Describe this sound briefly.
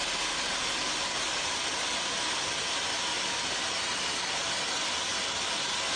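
Wet sandblasting nozzle spraying a steady hiss of air, water and fine recycled glass abrasive at about 20 psi against painted brickwork, stripping the paint.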